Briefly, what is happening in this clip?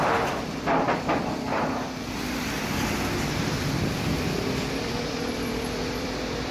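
Taxiing Boeing 777 airliner's jet engines running at low power, a steady rumble mixed with road traffic noise.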